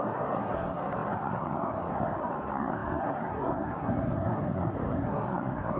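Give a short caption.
Paramotor engine running, its pitch gliding up and down as the aircraft flies past.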